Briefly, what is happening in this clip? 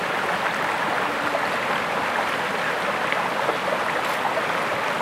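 Shallow rocky forest stream flowing steadily over stones.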